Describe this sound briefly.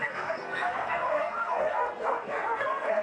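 A chorus of many harnessed sled dogs barking and yipping over one another without pause, the excited din of dog teams eager to run.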